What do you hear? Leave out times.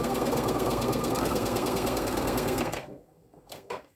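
Brother Innovis NQ3700D home sewing machine running steadily, top-stitching along a seam of a fabric cap crown.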